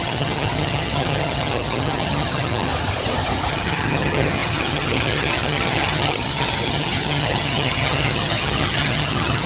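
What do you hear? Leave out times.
Steady rush of water from a small waterfall and a rocky mountain stream.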